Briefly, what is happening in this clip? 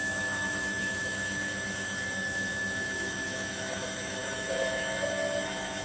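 CNC stone-carving router spindle running at high speed with a steady high-pitched whine as a fine carving bit cuts into a wet white stone slab.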